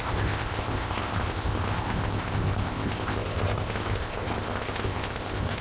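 Pouring rain falling steadily, with individual drops tapping on nearby surfaces.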